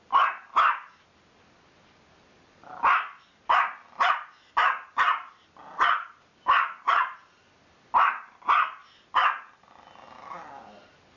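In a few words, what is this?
dog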